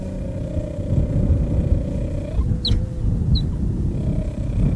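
Cheetahs growling in a defensive threat: a low rumbling growl with a held moaning tone that breaks off about two and a half seconds in and comes back near the end. Two brief high squeaks come in the gap.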